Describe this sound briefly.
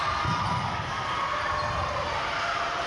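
Basketball dribbled on a gym floor during a game, repeated bounces under a steady din of crowd voices in a large hall.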